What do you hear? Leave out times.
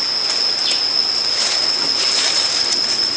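Leaves rustling and small twigs snapping as clusters of wild berries are picked by hand from leafy branches and dropped into a wicker basket, with a few sharp snaps.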